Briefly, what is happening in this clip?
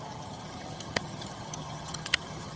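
Wood campfire burning: a steady low hiss with scattered sharp crackles and pops from the logs.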